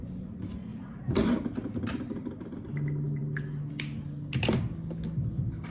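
Handling noise of a spiral notebook and pen on a desk: a few scattered sharp clicks and knocks, the loudest about a second in and again near four and a half seconds in.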